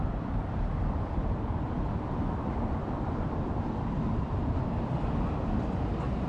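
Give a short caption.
Steady traffic noise from cars and other vehicles on a busy city street.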